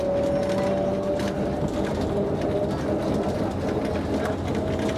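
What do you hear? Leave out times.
Translohr rubber-tyred tram on Michelin tyres running along its guide rail, heard from inside the driver's cab. Its electric drive gives several steady whining tones that drift slowly up and down in pitch, over a constant rumble of tyres and body.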